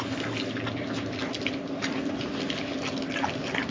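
Two Kangal puppies chewing and tearing at a piece of raw meat, making irregular small wet clicks and smacks.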